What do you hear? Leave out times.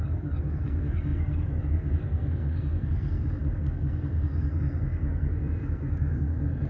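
Steady low engine drone, which the person filming wonders may be a ferry, with a bird breaking in several times with rapid runs of short high calls.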